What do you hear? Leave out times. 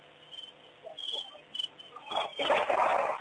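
Insects chirping in short, high, repeated calls.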